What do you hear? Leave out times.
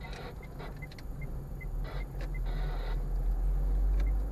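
Car cabin noise while driving: a steady low engine and tyre rumble.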